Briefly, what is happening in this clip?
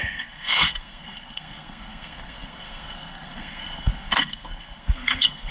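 Scattered knocks and clatter of spearfishing gear and a wooden spear gun against a small boat's plastic hull, mixed with a few short rustling, splashy bursts from handling.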